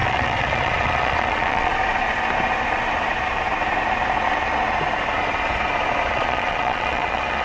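Fidget spinner spinning on a tabletop, its bearing giving a steady whir.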